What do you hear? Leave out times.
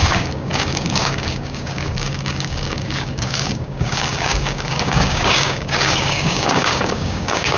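Plastic wrapping and paper crinkling and rustling as packaged stationery is handled and unwrapped.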